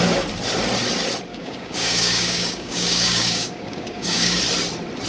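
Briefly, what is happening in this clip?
Automatic car wash heard from inside the car.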